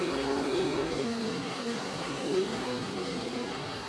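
A motor vehicle's engine running, its hum shifting slightly in pitch over steady street noise and fading near the end.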